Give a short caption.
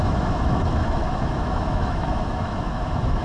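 Electric bicycle riding on an asphalt path, heard from a handlebar-mounted camera: a steady low rumble of wind and tyre noise.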